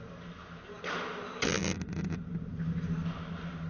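A padel ball hit hard about one and a half seconds in: one loud, sharp crack that rings briefly in the hall, followed by a few fainter clicks.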